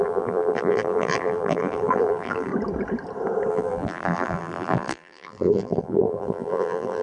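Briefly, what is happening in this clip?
Muffled underwater sound in a swimming pool as a Lagotto Romagnolo dog dives and paddles: steady gurgling water with scattered clicks and knocks.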